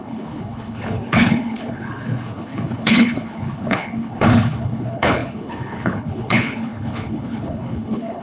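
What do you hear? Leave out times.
Rolling pin working dough on a plastic rolling board.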